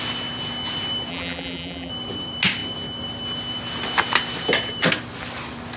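Steady 3 kHz speed-calibration tone from a cassette test tape playing in a Marantz 5220 deck, with sharp handling clicks from the multimeter and its test leads. The tone cuts off at a loud click about four and a half seconds in.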